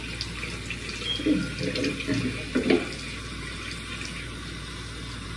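Bathroom sink tap running steadily into the basin while soap is rinsed off the face, with some louder irregular sounds of handling the water between about 1.3 and 3 seconds in.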